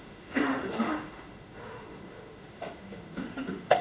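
A person coughs about half a second in. Just before the end there is a single sharp click as a move is played at the wooden chessboard and clock.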